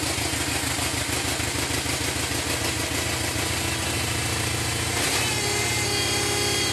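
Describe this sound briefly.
Bolens QT16 garden tractor's engine running steadily, still cold just after a cold start, with the choke being eased back.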